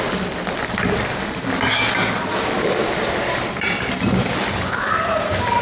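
Thick mutton liver gravy sizzling in a stainless steel kadai as a ladle stirs through it, with a few sharp clicks of the ladle against the pan, twice about two seconds apart. The water has cooked off and the oil is separating out, so the gravy fries in its own oil.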